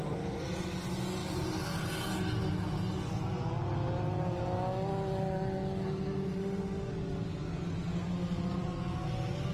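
Engines of several small pickup trucks racing on a dirt oval, one climbing in pitch about halfway through as it speeds up.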